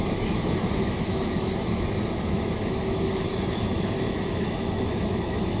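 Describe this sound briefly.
Queensland Rail New Generation Rollingstock electric multiple unit heard from inside a passenger car while running at speed: a steady rumble of wheels on rails and running noise, with a few faint steady tones above it.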